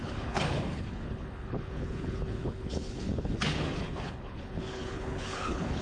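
Tractor-trailer diesel engine running steadily with a constant whine, while an end dump unloads gravel through its swing gate, with a few sharp knocks at uneven intervals.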